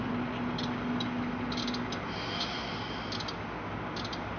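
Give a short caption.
HO-scale model diesel locomotive and coaches running on track: a steady motor hum with clusters of quick light clicks from the wheels on the rails.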